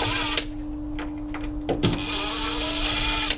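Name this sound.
cordless drill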